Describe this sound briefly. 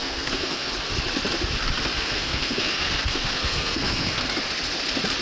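Miniature ride-on railway train running along its track, heard from aboard: a steady rumble of wheels on the rails with frequent irregular clicks and knocks.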